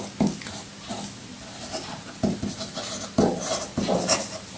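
Fountain pen nib scratching faintly on paper in short strokes as words are written.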